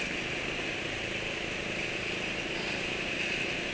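Steady running noise of a motor scooter being ridden, heard from the rider's seat: engine and road noise with an even hiss.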